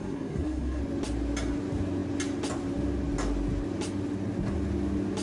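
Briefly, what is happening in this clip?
A spoon tapping and scraping in a stainless steel frying pan while sauce is stirred, with sharp clicks at irregular moments over a steady low hum.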